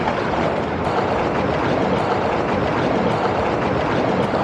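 Steady wind and sea noise: wind buffeting the microphone over choppy water, an even rush with no distinct events.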